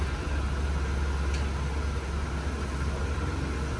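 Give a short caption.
Metalworking tool sounds in several cut-together segments. First comes a steady machine whine with several fixed pitches.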